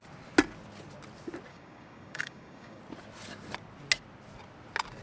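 A metal backpacking cook pot and its stove kit being handled and unpacked: about half a dozen light, sharp clicks and clinks spread over a few seconds.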